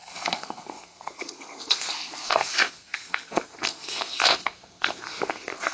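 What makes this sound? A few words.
paper pages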